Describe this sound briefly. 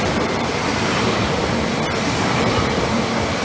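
Two coupled Trenitalia ETR104 'Pop' electric multiple units running in along the platform.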